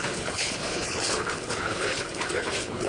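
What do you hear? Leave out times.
Siberian husky making quiet panting and short whining sounds, with scattered scuffs and rustles as it moves against the man.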